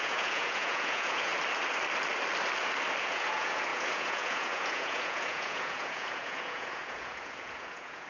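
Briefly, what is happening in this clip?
Audience applauding.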